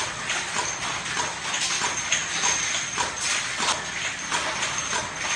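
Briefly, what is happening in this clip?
Glass bottles clinking and knocking together in a dense irregular patter as a rotary turntable and conveyor feed them into a wrap-around bottle labeling machine, over the machine's steady running with a thin high whine.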